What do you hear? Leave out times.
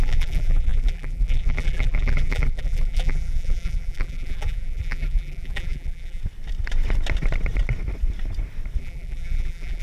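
Mountain bike riding fast down a dirt forest trail, heard from a camera on the bike or rider: tyres running over dirt with frequent knocks and rattles from the bike over bumps and roots, under a heavy low wind rumble on the microphone.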